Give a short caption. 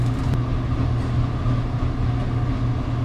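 Burger-kitchen noise: a steady mechanical hum.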